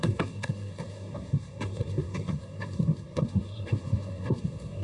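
Wooden rolling pin rolling out a stuffed aloo paratha on a wooden chakla board, giving irregular light knocks and clacks several times a second as pin and board shift, over a steady low hum.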